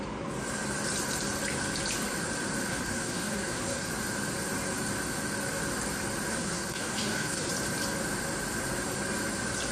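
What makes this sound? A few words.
water tap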